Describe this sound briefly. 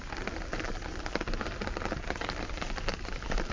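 Steady light rain pattering on an umbrella, a constant hiss dotted with many small drop hits.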